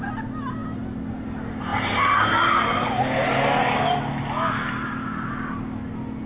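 A woman screaming "Somebody help me!" from a car driving past, heard through a Ring doorbell camera's microphone. The screams last about three seconds, starting about one and a half seconds in, over a steady electrical hum.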